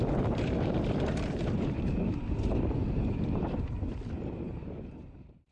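Wind buffeting the microphone of a camera carried on a moving bike, with rattles and knocks from riding over rough ground. The noise fades away to near silence near the end, then picks up again.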